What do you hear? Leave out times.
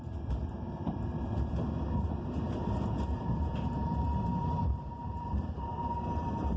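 Interior of a moving 2019 BYD K9M battery-electric bus: road and tyre rumble with interior rattles and knocks, over a thin whine from the electric drive that slowly rises in pitch as the bus gathers speed.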